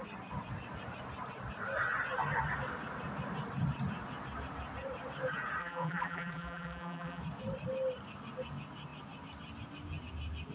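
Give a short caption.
Insects chirring in a steady, fast-pulsing high-pitched drone.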